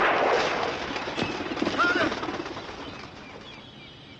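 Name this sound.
gunshot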